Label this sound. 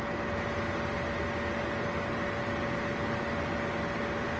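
machine hum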